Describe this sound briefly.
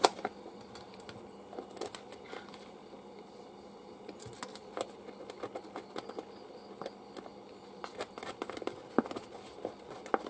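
Hands handling a red plastic basin with a blender motor mounted on it, along with small screws and wire.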